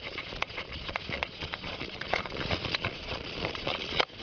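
A player running through dry brush: irregular footfalls, snapping twigs and leaves and branches scraping past the body-worn camera, with some wind on the microphone.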